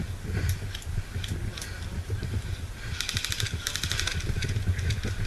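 A short rapid burst of airsoft automatic fire, a fast train of clicking shots, starting about three seconds in and lasting about a second and a half, over a low rumble of movement through brush.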